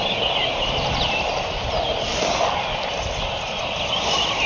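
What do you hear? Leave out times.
A steady chorus of many overlapping animal calls, a dense chatter in two pitch bands, one middling and one higher, with a faint low rumble beneath.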